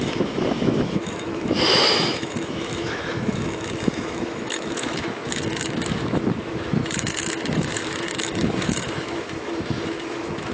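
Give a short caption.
Bicycle riding along a tarmac road: tyre noise with continual rattling and clicking from the bike, and a steady hum underneath.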